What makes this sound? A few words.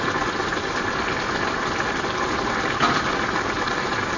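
simmering food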